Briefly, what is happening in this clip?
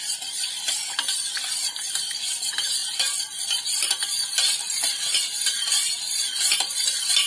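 Steel spoon stirring a thin yogurt mixture in a stainless-steel bowl, scraping and clinking against the bowl's sides and bottom.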